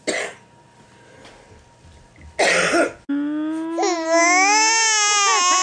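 An adult coughing three times, the last cough the longest. Then, about three and a half seconds in, an infant starts crying: a long wailing cry that rises in pitch and wavers.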